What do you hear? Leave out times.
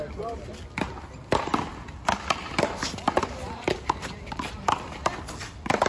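One-wall paddleball rally.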